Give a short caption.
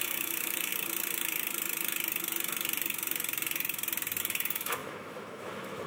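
Bicycle rear wheel spinning freely and slowly coasting down past a freshly re-padded Tektro hydraulic disc brake, the freehub ratcheting as it turns.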